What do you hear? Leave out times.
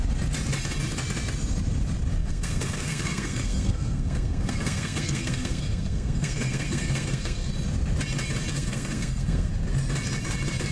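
Freight train cars rolling past over a rail diamond crossing.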